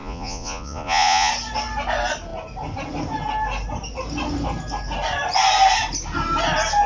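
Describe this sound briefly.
Chickens clucking and a rooster crowing.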